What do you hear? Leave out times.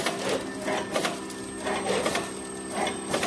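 Clay extruding and pillow packing machine running.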